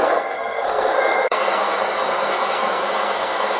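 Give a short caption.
RC truck's sound module playing a diesel engine that revs up and down.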